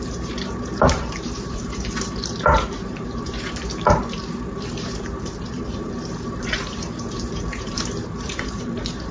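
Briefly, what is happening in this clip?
Wonton filling being stirred by hand in a glass mixing bowl, mostly quiet.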